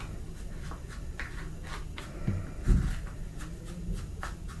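Scattered light clicks and knocks, with a duller thump about three seconds in.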